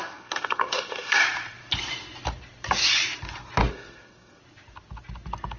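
Clear acrylic stamp blocks and an ink pad being handled on a craft mat: scattered clicks and knocks, one heavier knock near the four-second mark, then a quick run of light taps in the last second.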